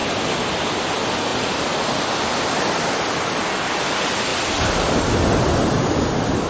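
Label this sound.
waterfall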